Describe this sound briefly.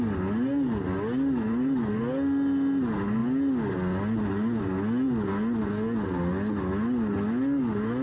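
Snowmobile engine running hard through deep powder.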